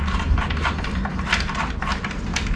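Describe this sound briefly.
Allen key working the small bolts on a motorcycle's fuel-tank mount bracket: a run of light, irregular metal clicks and ticks as the key is turned and refitted in the bolt heads.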